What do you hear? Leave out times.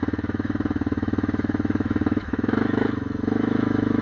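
ATV engine running under throttle on a rough dirt trail, its note dipping briefly again and again as the throttle is eased, with rattling and sharp knocks from the rack and chassis over bumps.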